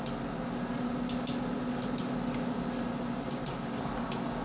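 Computer mouse being clicked: about four left-button clicks, most heard as a quick press-and-release pair of ticks, over a steady low hum.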